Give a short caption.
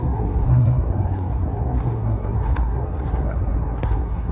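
Outdoor woodland ambience.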